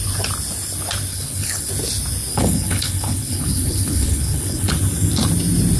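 Eating by hand: a few sharp clicks from chewing and fingers gathering rice on a plastic tray, over a low steady hum.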